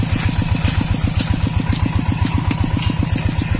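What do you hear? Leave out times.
Small engine running steadily with an even, rapid beat.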